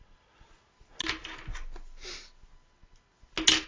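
Hand handling noises at a fly-tying bench, consistent with stripping fluff fibres off a grizzly hackle feather. After a quiet first second come a few short rustles and scrapes, and a brief, sharper scrape near the end is the loudest.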